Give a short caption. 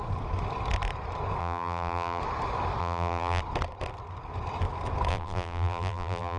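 Wind rushing over the microphone and the rolling noise of a bicycle on the move, with a few sharp clicks and knocks along the way.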